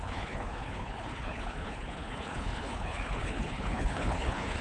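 Street traffic passing on a busy city boulevard: a steady wash of car engine and tyre noise.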